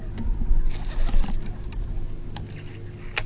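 Clicks and handling of a baitcasting rod and reel during a cast and retrieve: scattered light clicks, a short hiss about a second in, and one sharper click near the end, over a low steady hum.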